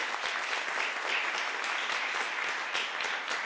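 Audience applauding: many people clapping together in a dense, steady round.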